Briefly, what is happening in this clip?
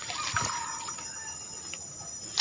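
Water splashing and sloshing a few times as a fish is tipped out of a mesh keep bag back into the river.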